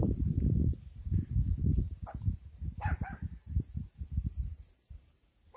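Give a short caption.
A dog barking in short bursts, several times, over an irregular low rumble of wind on the microphone.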